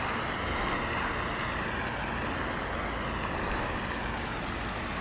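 Steady rushing outdoor background noise with no distinct events.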